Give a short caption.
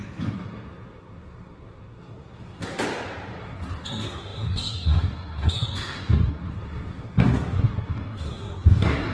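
Squash rally: the ball is struck by racquets and smacks off the walls and floor, with short high squeaks of shoes on the wooden court.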